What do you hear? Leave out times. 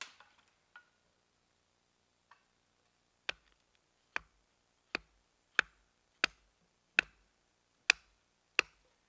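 Hatchet splitting kindling on a wooden chopping stump.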